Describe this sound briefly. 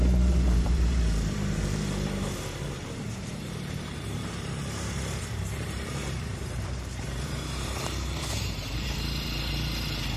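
Small ATV (quad bike) engines running along a dirt trail.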